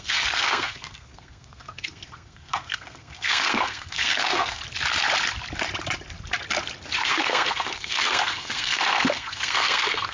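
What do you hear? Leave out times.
Liquid mud and water being scooped up and flung aside, over and over.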